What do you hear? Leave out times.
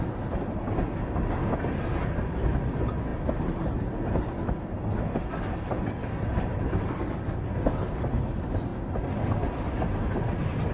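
Train cars rolling along, their steel wheels clattering steadily on the rails.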